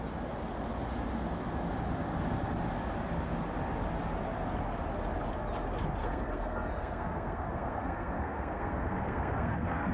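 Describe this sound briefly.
Boeing 777-200's jet engines at takeoff thrust.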